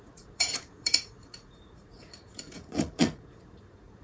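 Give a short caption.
Metal terrarium tools, long tweezers and small scissors, clinking against a glass jar and being set down on a wooden tabletop. A scattered series of light clicks and taps.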